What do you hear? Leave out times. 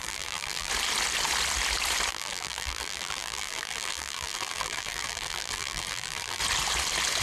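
Steady rush of running water, like a stream, going on without a break, with a few soft low thumps.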